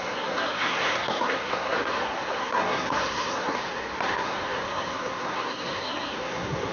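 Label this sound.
birds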